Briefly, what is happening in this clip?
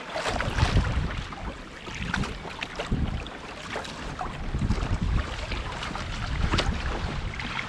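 Water splashing and lapping against the hull of a Hobie Tandem Island sailing kayak under way, in many small irregular slaps, with wind buffeting the microphone in uneven low rumbles.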